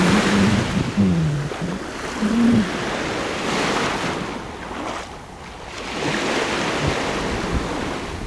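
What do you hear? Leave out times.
Small Mediterranean waves breaking and washing up onto a sandy shore.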